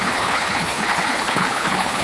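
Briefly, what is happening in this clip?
Shallow spring-fed stream running over rocks toward a small waterfall, a steady rush of water that grows gradually louder.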